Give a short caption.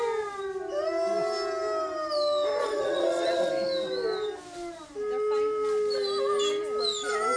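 White wolf howling.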